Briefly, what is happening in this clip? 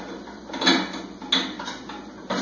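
Steel parts of a Brinly lawn sweeper clinking and clanking as a rod and its hardware are fitted by hand.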